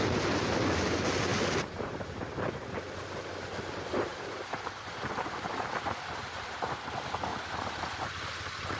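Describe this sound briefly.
Wind and road noise rushing over a camera mounted low on a moving Honda motorcycle, a steady hiss with no clear engine note.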